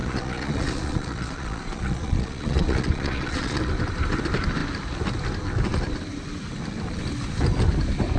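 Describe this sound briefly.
Mountain bike riding fast down a dirt trail: wind rushing over the camera microphone, with tyres on dirt and the bike clattering over bumps.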